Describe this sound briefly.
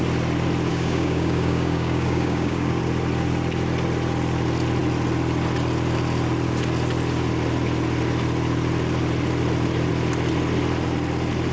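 Miniature ride-on railway locomotive's engine running at a steady speed as the train travels along its track, an even, unchanging drone.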